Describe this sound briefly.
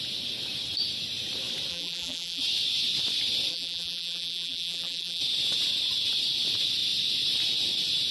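Evening chorus of insects shrilling steadily in a high band.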